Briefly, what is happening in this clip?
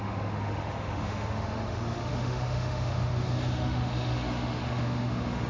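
Road traffic.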